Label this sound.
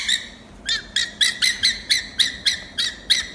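fox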